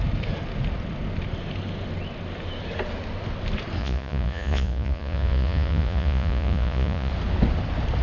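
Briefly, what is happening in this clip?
Wind buffeting the microphone while riding a bicycle along a trail: a low, uneven rumble with a few sharp clicks.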